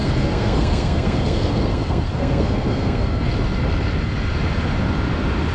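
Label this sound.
vehicle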